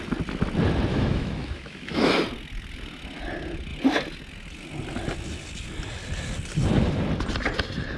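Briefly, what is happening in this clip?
Mountain bike rolling fast down a dirt singletrack: a continuous rough rumble of tyres on dirt and wind on the microphone, with several sharp knocks as the bike jolts over bumps.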